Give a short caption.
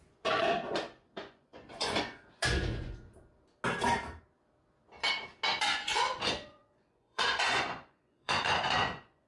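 Ceramic plates and cups clinking and knocking as they are handled and set down: a series of separate clatters, some with a brief ring.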